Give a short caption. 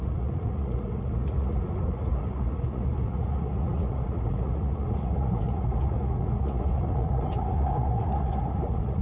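Running noise of a Tohoku Shinkansen Hayabusa train at speed, heard inside the carriage.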